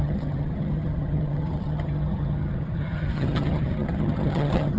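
Dashcam audio inside a vehicle's cab: the steady low rumble of the engine and tyres on a wet road. It grows louder from about three seconds in, with a few short knocks, as a car swerves across the road ahead.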